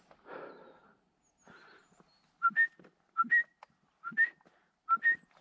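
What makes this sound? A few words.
whistle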